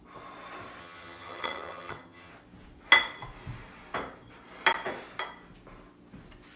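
Ceramic dinner plates clinking and scraping as they are moved around on a countertop. There is a stretch of scraping, then a handful of sharp ringing clinks, the loudest about three seconds in.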